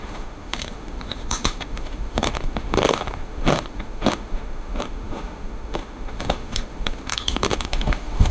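Crisp purple sweet potato chips being bitten and chewed: a run of sharp, irregular crunches, with a louder crackle near the end.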